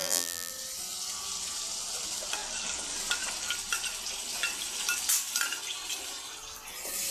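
Onion, garlic and chilli paste frying in oil in a stainless steel kadai, a steady sizzle, with a metal spoon clicking and scraping irregularly against the pan as it stirs and tomato purée is spooned in.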